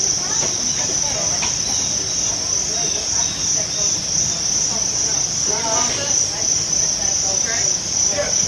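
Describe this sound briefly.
Steady high-pitched insect chorus with a fast pulsing beat, over a low steady rumble and scattered faint chirps.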